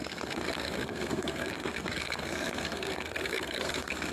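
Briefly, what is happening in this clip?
Bicycle riding on asphalt: a steady rumble of tyres and road with wind on the microphone, and frequent small rattles and clicks all the way through.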